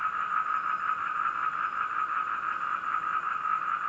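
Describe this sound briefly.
A dense night chorus of black-spectacled toads (Asian common toads) trilling without a break.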